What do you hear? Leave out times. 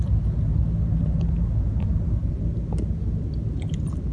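A steady low rumble with scattered soft clicks and rustles from a dog sniffing and nosing about close to the microphone.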